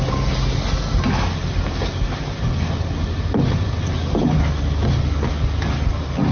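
Plastic slotted spatula scraping and knocking in a nonstick frying pan as potato chunks are stirred through palm sugar syrup, with a low sizzle underneath. The strokes come every second or so, the sharpest knock a little past the middle.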